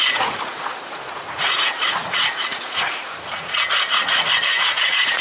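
Sven folding bow saw cutting through a stick of wood in quick back-and-forth strokes, in three runs with short pauses between. A short, sharper sound near the end.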